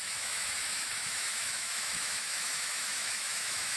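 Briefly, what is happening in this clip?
Waterfall rushing steadily: a constant hiss of falling water that holds the same level throughout.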